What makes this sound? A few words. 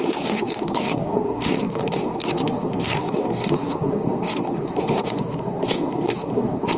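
paper pages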